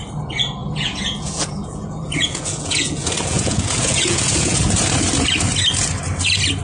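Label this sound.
budgerigar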